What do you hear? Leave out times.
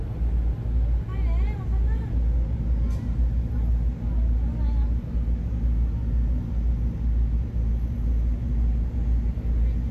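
Loud, steady deep rumble of idling airport apron shuttle buses close by, with faint chatter from a crowd of waiting passengers.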